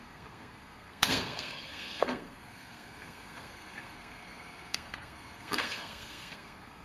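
A desktop computer's optical drive tray whirring and clunking as it moves open or shut, once about a second in and again near six seconds. Two small clicks of the drive's button come just before the second.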